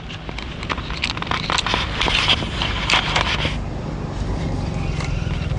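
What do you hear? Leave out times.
Scattered sharp clicks and crackles.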